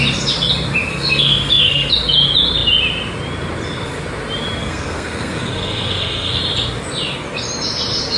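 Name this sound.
bird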